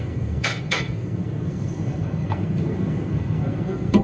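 Sharp metal clinks of utensils or dishes at a food stall: two single clinks about a second in, then a quick ringing double clink near the end, over a steady din of street traffic.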